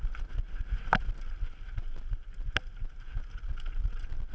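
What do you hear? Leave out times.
A mountain bike ridden fast down a gravel forest trail, heard through an action camera: wind buffeting the microphone and a steady rumble from the tyres and the rattling bike. A few sharp clicks or knocks stand out.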